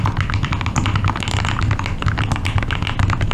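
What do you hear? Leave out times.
Typing on a custom Libra Mini 40% Alice-layout mechanical keyboard with lubed 62 g TTC switches, PBT DSA keycaps, gasket mount and an acrylic case.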